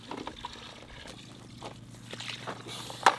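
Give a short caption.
Old farm diesel spraying and gushing under pressure from a barrel's opening into a bucket.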